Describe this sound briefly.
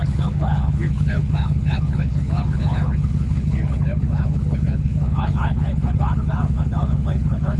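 Dodge Ram 1500 pickup's V8 engine running at steady revs with the truck stuck in a mud hole. Faint voices in the background.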